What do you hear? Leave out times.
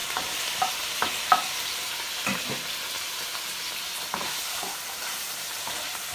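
Chicken pieces sizzling in hot oil in a nonstick wok, with the clacks and scrapes of a plastic spatula stirring and turning them against the pan.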